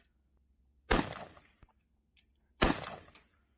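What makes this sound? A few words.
gun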